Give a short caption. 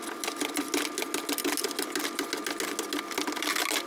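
Tin snips cutting a circle out of a plastic trash can lid.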